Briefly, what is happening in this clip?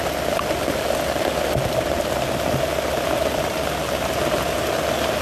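Steady heavy rain falling, an even hiss with a few sharper drop taps early on.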